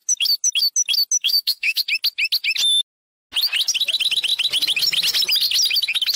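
Songbird chirping loudly in a fast run of repeated, hooked notes that breaks off about two and a half seconds in. After a short gap it resumes as denser, quicker twittering, then stops abruptly near the end.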